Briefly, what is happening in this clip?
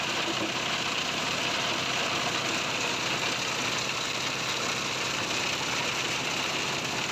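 A small stationary engine driving a fruit-and-vegetable pulping crusher runs continuously, with the whir and rattle of the crusher mixed into the engine note.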